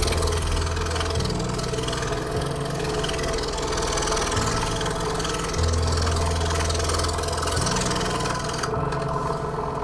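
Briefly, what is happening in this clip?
Scroll saw running, its reciprocating blade cutting through a wooden jigsaw puzzle board with a steady mechanical chatter.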